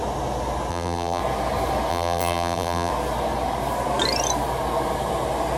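Steady low hum of a hair salon's room tone, with a faint short high tone a little before the middle and a faint rising tone about four seconds in.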